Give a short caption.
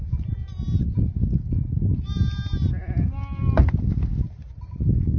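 A flock of sheep bleating, about half a dozen separate calls from different animals.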